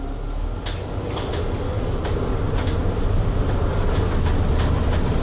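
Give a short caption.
Mercedes city bus heard from inside the cabin.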